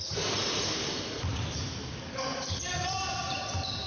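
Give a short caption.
Basketball game play on a wooden hall floor: the ball bouncing, players' feet on the court and shouted calls, echoing in the large sports hall.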